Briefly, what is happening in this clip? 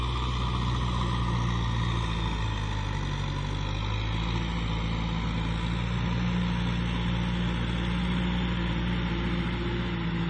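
Kubota M6040 SU tractor's four-cylinder diesel engine running under load as it drives a rotary tiller through flooded paddy mud.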